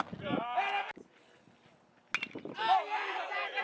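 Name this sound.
baseball bat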